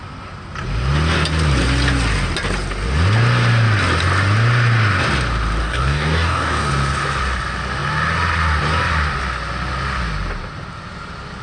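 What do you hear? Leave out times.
UAZ Patriot's engine revving hard in about five rising and falling surges while the SUV is wedged nose-down in a ditch, with a rushing hiss and a few sharp cracks over it.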